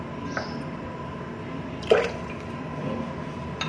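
Liquid sauce dripping into broth in a saucepan: a few soft drips, the clearest about two seconds in, over a faint steady hiss, with light clicks near the end.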